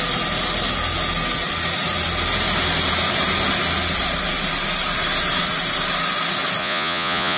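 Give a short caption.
Large sawmill band saw running steadily while a bark-covered log is fed through its blade. A constant, even hissing noise with no breaks.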